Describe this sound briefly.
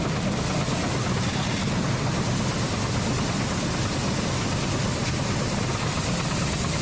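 Shelled corn pouring from a grain truck into the hopper of a running grain conveyor: a loud, steady rushing of kernels over a low machine hum.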